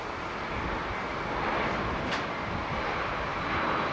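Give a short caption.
Jet engines of a twin-engine widebody airliner at takeoff power during its takeoff roll: a loud, steady rumble, with gusts of strong wind buffeting the microphone.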